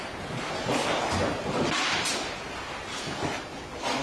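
Paintball markers firing: a few sharp, short pops, the loudest about two seconds in.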